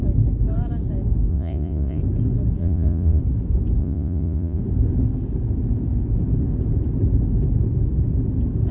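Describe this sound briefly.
Steady low rumble of road and engine noise inside a vehicle's cabin as it drives along a concrete road.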